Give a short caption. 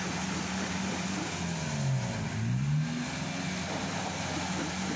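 Turbo-diesel truck engines idling.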